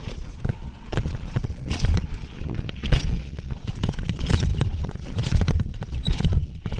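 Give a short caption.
Mountain bike ridden fast down a rough dirt trail, heard from a camera on the bike: wind buffeting the microphone in a constant low rumble, with frequent clattering knocks as the bike runs over bumps and roots.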